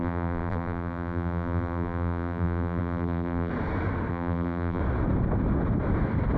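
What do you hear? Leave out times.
Wind rushing over the microphone of a camera on a moving bicycle, mixed with road and traffic noise.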